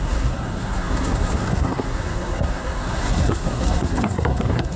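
Wind buffeting the microphone over the road noise of a moving vehicle. From about three seconds in there is a run of short, sharp taps and knocks.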